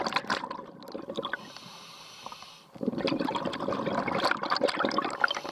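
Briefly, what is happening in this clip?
A scuba diver breathing through a regulator.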